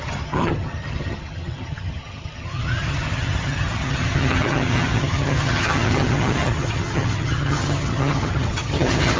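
Toyota LandCruiser 100 Series four-wheel drive crawling through deep ruts on a dirt track: a steady low engine rumble that grows louder about two and a half seconds in, with a few sharp knocks.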